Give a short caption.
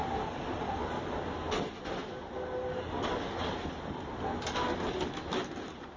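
Heliopolis tram running, heard from inside the driver's cab.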